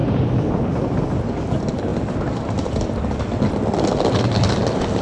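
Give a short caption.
Busy pedestrian street ambience heard while walking: a steady low rumbling noise.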